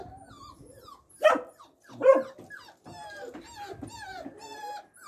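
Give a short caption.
Dogs whining and yelping in short rising and falling calls.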